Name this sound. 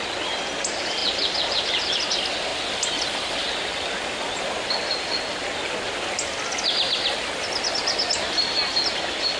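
running water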